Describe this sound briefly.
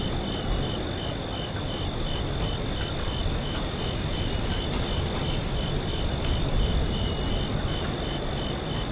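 Crickets chirping in a steady, even rhythm.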